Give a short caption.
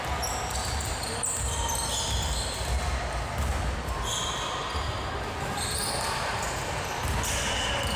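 Echoing gym sound of a volleyball match: sneakers squeaking on the hardwood floor over a hum of voices, with a couple of sharp ball hits.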